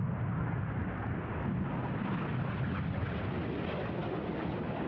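Steady, loud rush of BAE Hawk jets' turbofan engines in flight, low-heavy.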